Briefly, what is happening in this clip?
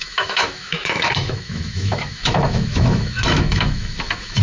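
Irregular clunks, knocks and scrapes of a Jeep Wrangler JK front coil spring being worked by hand into its seat.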